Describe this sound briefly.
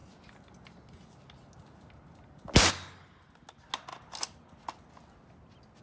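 Tippmann M4-22 semi-automatic .22 LR rifle firing Aguila Super Extra rounds.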